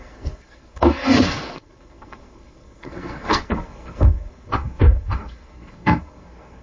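A plywood enclosure being handled: a scraping bump a little over half a second in, then a string of sharp wooden knocks and clunks as its hinged front door is worked open and let down.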